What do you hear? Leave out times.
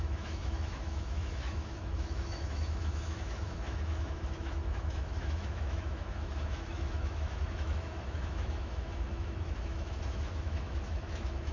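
Freight cars of a Union Pacific manifest train rolling past: a steady rumble of steel wheels on rail with clickety-clack over the rail joints, and a thin steady wheel squeal running through it.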